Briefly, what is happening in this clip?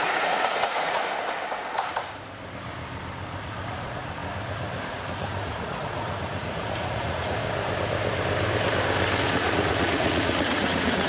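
A diesel-hauled passenger train passing, the coaches' wheels running over the rails in a loud, even rumble with a faint high squeal.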